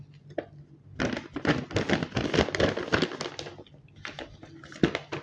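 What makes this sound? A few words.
packaging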